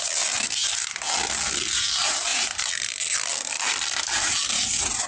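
Adhesive tape being pulled off the roll and wound around a seated person's legs: a loud, continuous scratchy ripping with a few brief breaks.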